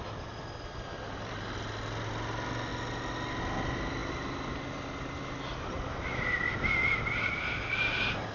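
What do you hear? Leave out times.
Motorcycle engine running steadily at cruising speed, heard from on the bike with wind noise.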